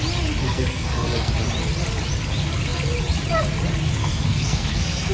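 Small birds chirping again and again over a low steady rumble, with faint distant voices.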